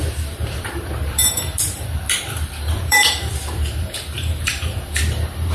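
Chopsticks clicking and clinking against ceramic bowls during a meal: scattered light taps, the loudest about three seconds in with a brief ring. A steady low hum lies underneath.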